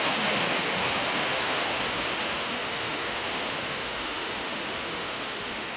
La cascade dans la grotte des Buttes Chaumont
14 mètres de large.
20 mètres de haut.
Décorée de stalactites dont les plus grandes atteignent 8 mètres.
6 July 2009, 22:42